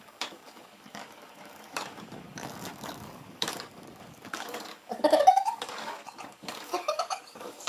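Small plastic spinning tops clicking and tapping on a hard tabletop as they are twirled and spin against one another. People laugh loudly about four and a half seconds in and again a couple of seconds later.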